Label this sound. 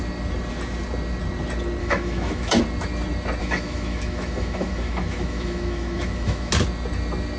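clicking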